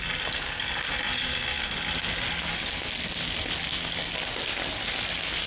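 Boiled potato pieces sizzling as they shallow-fry in a little hot oil on a flat tawa griddle: a steady soft hiss with small crackles.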